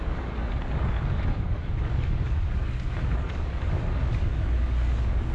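Wind buffeting the microphone of a camera on a moving bicycle: a steady, loud rumbling rush.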